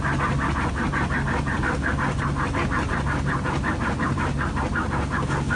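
Shiba Inu digging at a fabric floor cushion with its front paws: a faint, quick, even scratching at about five strokes a second.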